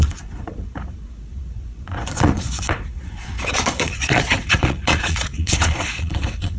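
Washi tape and paper handled on a table: the strip is taken off the roll and pressed down onto the paper, with a series of sharp taps and clicks and light paper rustling. The loudest taps come about two, two and a half and four seconds in.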